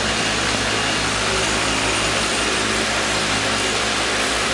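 Surface grinder running with its wheel spinning: a steady hum from the spindle motor under an even hiss.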